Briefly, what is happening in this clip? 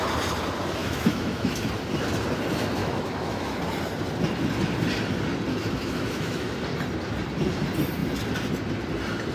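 Freight train cars rolling past: a steady rumble of steel wheels on the rails, broken by occasional sharp clacks.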